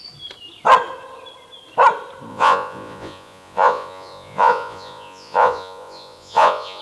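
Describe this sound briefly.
A hunting hound barking at a wild boar.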